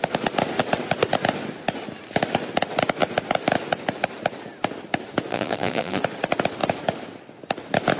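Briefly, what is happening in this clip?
Fireworks going off.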